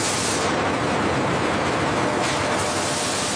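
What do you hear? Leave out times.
Spray nozzles over a steel rail hissing loudly.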